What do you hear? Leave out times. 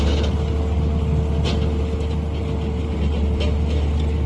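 Takeuchi TL140 compact track loader's diesel engine running steadily as the machine tracks across the dirt.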